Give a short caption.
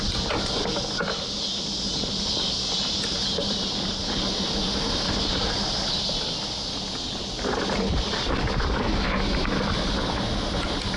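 Mountain bike rolling along a dirt trail.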